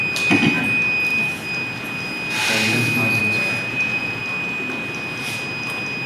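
Piezo buzzer of an Arduino motion-sensor alarm sounding one steady high-pitched tone without a break. A faint click comes about half a second in, and a soft rustle around the middle.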